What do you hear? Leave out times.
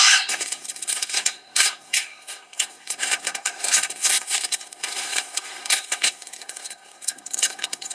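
Thin titanium panels of a Firebox folding camp stove clicking, scraping and clinking as the hinged stove is opened into a box and folded flat by hand.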